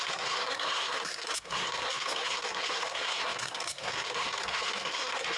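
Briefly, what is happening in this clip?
Cooper 2 hp horizontal open-crank stationary engine running with a steady mechanical clatter.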